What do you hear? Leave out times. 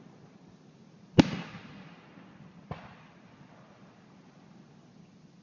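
Aerial firework shells bursting.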